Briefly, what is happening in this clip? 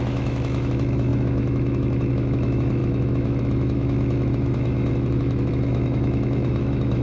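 Chainsaw engine idling steadily at a constant speed, with no revving.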